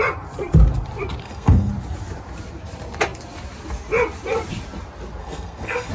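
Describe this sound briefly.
Horse being loaded into a trailer: a few heavy hoof thumps on the trailer floor.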